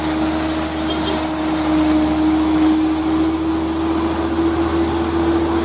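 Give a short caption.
Diesel engines of loaded Mitsubishi Fuso Canter dump trucks labouring uphill. First a passing truck runs with a steady high whine.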